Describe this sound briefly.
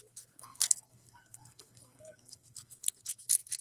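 Kitchen knife slicing hands of young green bananas off the stalk: irregular short, sharp cutting clicks and snaps as the blade goes through the fibrous crown.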